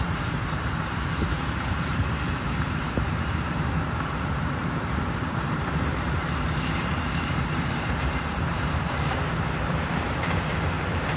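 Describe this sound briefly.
Steady low rumble from a vehicle driving alongside a moving freight train of intermodal well cars: road noise mixed with the train rolling on the rails. It grows slightly louder.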